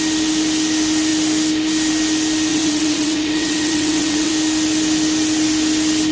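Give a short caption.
HVLP spray gun hissing as it atomises paint, over the steady hum of its turbine motor.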